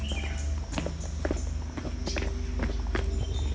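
Footsteps of people walking down stone steps and along a garden path, a few sharp steps standing out, over a steady low rumble on the microphone.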